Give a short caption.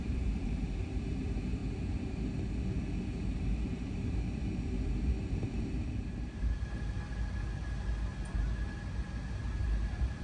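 Cabin noise inside a Boeing 757-200 with Rolls-Royce RB211 engines: a steady, loud low rumble of the engines and airframe.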